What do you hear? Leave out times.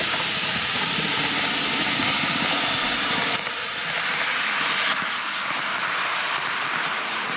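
N-gauge model trains, a Kintetsu 80000 series Hinotori and a 23000 series Ise-Shima Liner, running round TOMIX cant track: a steady hiss and rumble of the wheels rolling on the rails.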